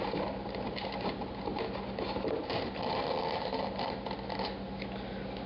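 Plastic soda bottle and string being handled as the string is pulled to length: a run of light, irregular clicks and rustles.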